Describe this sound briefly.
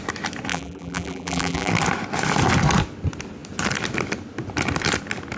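Plastic and paper packaging crinkling and rustling as it is handled, in irregular bursts with a few louder scrunches.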